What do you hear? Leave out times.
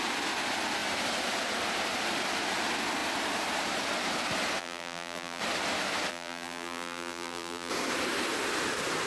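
Waterfall pouring into its plunge pool: a steady, even rush of falling water that does not let up.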